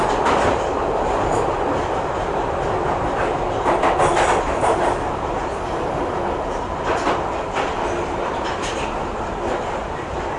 Underground to Piccadilly Circus
Underground train approaching Piccadilly Circus station